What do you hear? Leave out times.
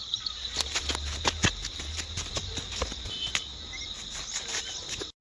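A steady, high insect drone, crickets or cicadas.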